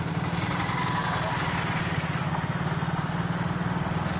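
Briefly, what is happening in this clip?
Motorcycle engine running, heard up close from the rider's seat, under a steady road noise.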